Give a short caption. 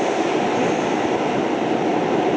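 Budapest Metro Line 4 Alstom Metropolis train pulling out of the station.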